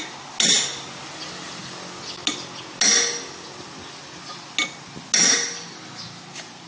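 Hammer striking a steel punch held against a fastener on a truck's wheel hub, staking it so it won't work loose as the wheel turns. There are three hard, ringing blows about two and a half seconds apart, each after a lighter setting tap.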